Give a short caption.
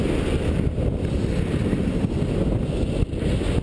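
Wind rushing over a helmet-mounted GoPro camera, mixed with skis running on the snow of a giant slalom descent.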